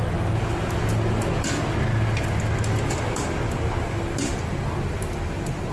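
Popcorn kernels popping under the glass lid of an electric pot: a few scattered pops, three louder ones and some fainter ones, the loudest about four seconds in. The popping is nearly over, with a low steady hum underneath.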